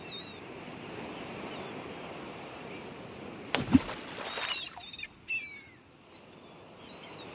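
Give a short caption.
Seashore ambience of waves washing in slow swells.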